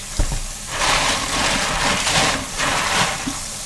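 Tap water running onto cockles in a plastic colander in a steel sink while a hand stirs and rubs the shells. A single thump about half a second in.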